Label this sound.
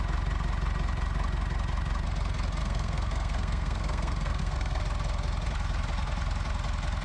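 tractor engine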